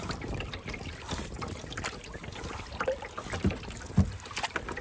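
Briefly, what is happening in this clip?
Canoe paddle strokes dipping and pulling through lake water, with water trickling and lapping along the canoe's hull.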